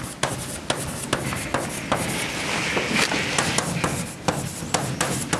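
Chalk writing on a blackboard: a quick run of taps and short scratching strokes, with a longer scrape about two to three seconds in.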